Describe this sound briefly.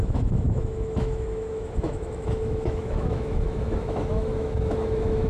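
Passenger train coach rolling slowly into a station: a low rumble with scattered clicks and knocks from the wheels and running gear, under a steady hum.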